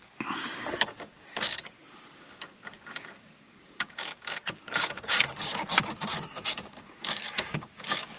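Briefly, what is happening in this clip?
Small socket ratchet with a 7mm socket, its pawl clicking in quick runs as a dash bolt is turned, with some handling rattle of the tool first.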